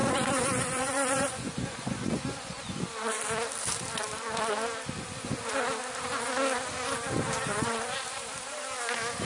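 Honeybees buzzing in flight, the pitch of the buzz wavering as they move about.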